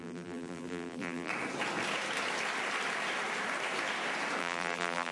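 Audience applauding, building up about a second in and then holding steady.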